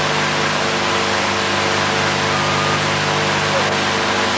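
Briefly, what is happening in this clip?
Steady hiss and electrical hum of an air-traffic-control tape recording between radio transmissions.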